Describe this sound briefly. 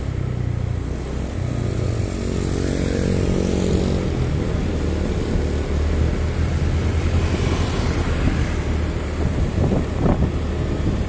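Motorcycle engine running steadily while riding in traffic, under road noise.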